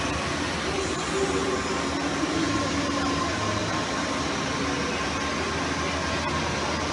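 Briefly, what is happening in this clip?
Ice resurfacing machine running steadily as it cleans the rink, a constant drone with background chatter.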